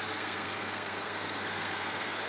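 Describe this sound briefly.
Hino K13CT straight-six turbo diesel idling steadily on its test run after an overhaul with new main and connecting-rod bearings.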